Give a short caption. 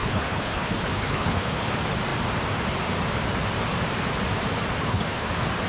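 Rushing water: a loud, even rush that holds steady throughout.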